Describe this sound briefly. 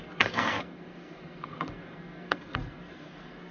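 Irregular clinks, taps and knocks of small steel parts as a diesel injector is handled, clamped in a vise and fitted with a socket on its nozzle nut, with a few metallic rings. A steady low hum runs underneath.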